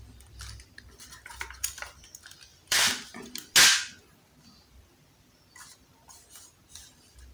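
Two loud, sharp plastic clacks a little under a second apart as the hinged speaker wings of an old folding mini portable speaker are swung open, with quieter handling clicks and rubbing of the plastic case around them.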